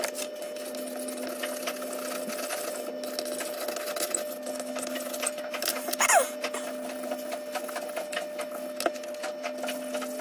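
Charcoal pencil scratching busily on drawing paper, a fast run of rasping strokes over a steady low hum. About halfway through, one short, louder squeak falls steeply in pitch.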